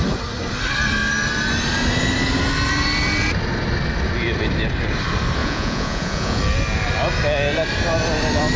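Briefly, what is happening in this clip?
Electric motor of a KTM Freeride E-XC enduro bike whining as the bike pulls away and gathers speed.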